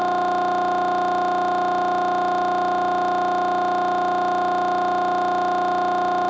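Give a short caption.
A steady pitched tone with several overtones, holding one pitch and one level without any change or break.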